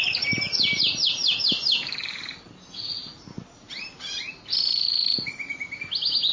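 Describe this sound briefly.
Canary singing.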